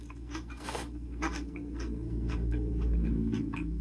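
Lay's Limón potato chips being chewed, with irregular crisp crunches and crackles, over a low background hum that swells about midway.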